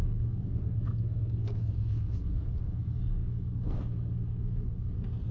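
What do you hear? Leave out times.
Steady low engine and road rumble inside a pickup truck's cab as it drives slowly.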